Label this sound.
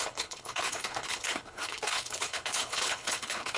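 plastic packaging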